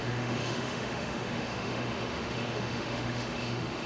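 Sydney Trains Waratah (A set) double-deck electric train running past along the platform: a steady rumble of wheels on rail with a low hum and a fainter high whine from the electric drive.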